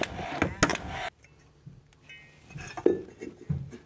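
A Paslode cordless nailer shooting nails through a steel joist hanger into an LVL ledger: a few sharp shots over a steady whir of the tool, which stops suddenly a little over a second in. After that come faint metallic clinks of the hanger being handled and set against the wood.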